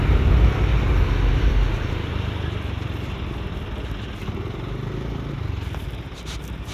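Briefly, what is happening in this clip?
Truck engine running on the road, mixed with wind and road noise.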